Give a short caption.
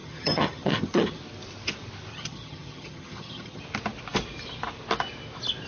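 Three sharp metal clinks of a socket ratchet and socket being handled and set down on a wooden workbench.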